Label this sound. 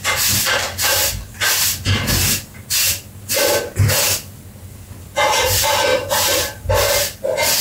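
hairbrush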